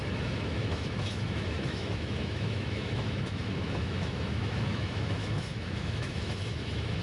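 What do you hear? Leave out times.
Freight train of bogie hopper wagons rolling past close by: a steady rumble of steel wheels on rail, with repeated clicking and clatter as the wheels cross rail joints.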